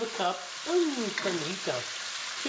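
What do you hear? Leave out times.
Diced bacon sizzling in olive oil and ghee in a stainless steel skillet, stirred and scraped around the pan with a wooden spatula.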